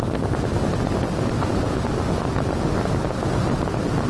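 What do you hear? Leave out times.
Wind buffeting the microphone of a camera mounted on the bonnet of a moving car: a steady, low rushing noise with road noise beneath it.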